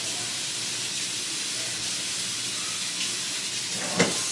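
Steady hiss of water running, likely from a kitchen tap, with a short knock near the end.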